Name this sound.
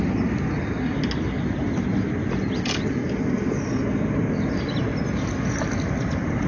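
outdoor ambience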